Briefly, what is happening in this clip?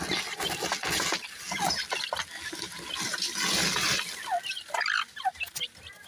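Grey francolins calling: short chirping notes from the chicks, mixed with small clicks of beaks and feet on gravel.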